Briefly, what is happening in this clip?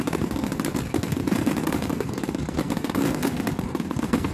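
Aerial fireworks going off in a dense, continuous barrage of rapid bangs and crackles.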